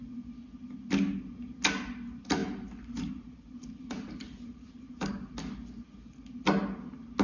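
Clear slime pressed and patted flat with fingertips, giving about ten sharp, wet clicks and pops at irregular intervals. A faint steady low hum runs underneath.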